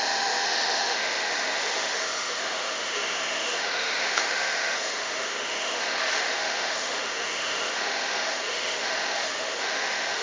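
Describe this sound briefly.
Handheld electric eraser running with a steady small-motor buzz, its harder rubber tip touched to painted card to rub out dots of colour. The sound wavers slightly as the tip is pressed on and lifted.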